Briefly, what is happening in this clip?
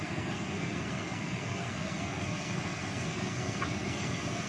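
Kitchen range hood's exhaust fan running with a steady whooshing hum.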